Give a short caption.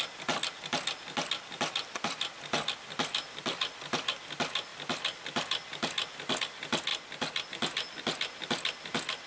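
Model flame-eater (vacuum) engine with twin flywheels running steadily.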